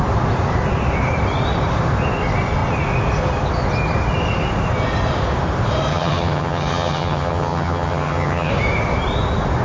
FenetreRue 24 Rue Edmond Nocard, Maisons-Alfort, France - Quiet Morning in Maisons-Alfort during covid-19
Quiet morning recording in Paris Suburb urban rumor birds
It's 6 o clock. We can here some Feral parrots, it's wild birds, witch are spreading into Paris Suburb for a few years
During Covid 19 containment
Recorder: Zoom H4Npro